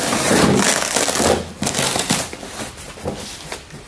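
A large cardboard box being cut and pulled open with a utility knife: irregular scraping and crinkling of cardboard and packing tape, louder in the first couple of seconds and quieter after.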